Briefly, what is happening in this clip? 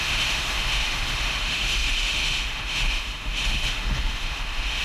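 Wind buffeting the microphone of a helmet-mounted camera on a downhill mountain bike riding fast, with tyre and rattle noise from the bike rolling over a dirt and gravel track.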